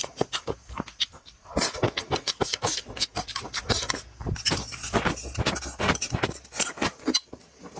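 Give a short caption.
Close-miked eating sounds: a dense run of wet smacking and chewing clicks as mouthfuls of rice and greens are shovelled in with chopsticks and chewed, with short softer pauses between mouthfuls.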